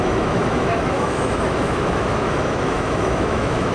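Interior noise of an R68 New York City subway car running along the track: a loud, steady rumble and rush of wheels and motors heard from inside the car.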